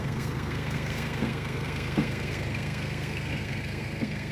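Small motorcycle engine running steadily while riding, with a constant low hum.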